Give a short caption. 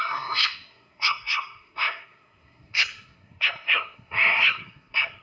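A dog giving a quick string of about fifteen short, high-pitched yips and barks, some sliding up and down in pitch.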